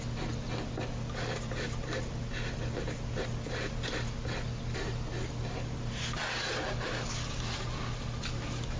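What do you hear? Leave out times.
A fingertip rubbing and pressing sanding dust into a small gap in a wooden kayak deck, working it in as a filler.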